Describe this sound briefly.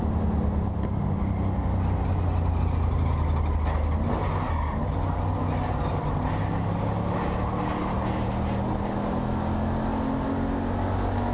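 Enduro race car's engine at race pace, heard loud from inside the stripped-out cabin. The engine note climbs and falls in long sweeps as the car speeds up and slows again around the oval.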